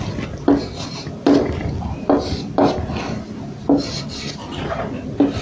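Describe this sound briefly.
A pen drawing straight lines on a writing surface.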